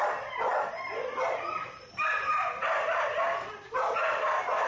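A dog barking over and over, long pitched barks following one another with hardly a pause.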